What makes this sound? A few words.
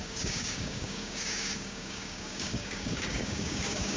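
fire engine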